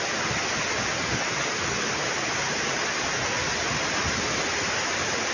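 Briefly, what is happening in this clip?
Heavy rain pouring steadily: a dense, even hiss that holds at the same level throughout.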